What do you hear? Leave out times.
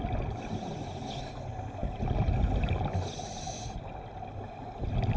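Underwater breathing through a scuba regulator: a hissing inhalation.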